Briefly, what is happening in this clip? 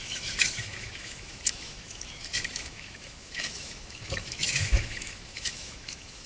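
Sea kayak paddle strokes.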